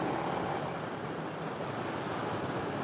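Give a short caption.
Steady street traffic noise: motorbikes and cars running past on the road, a continuous even rumble.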